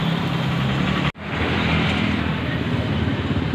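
Street traffic: passing motor vehicles and motorbikes running steadily, with a brief sudden cut-out of the sound about a second in.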